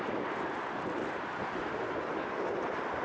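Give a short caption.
A jet airliner's engines running at high power on the runway, a steady rushing noise, with wind on the microphone.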